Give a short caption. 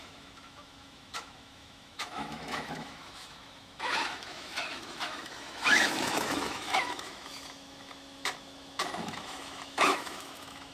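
Brushless electric motor of a Thunder Tiger SSK v2 RC truck whining up and down in pitch as it speeds up and slows, with its tyres crackling over gravel and broken concrete.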